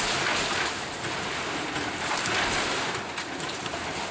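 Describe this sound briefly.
Six-story cold-formed steel-framed building shaking on a shake table under simulated earthquake motion.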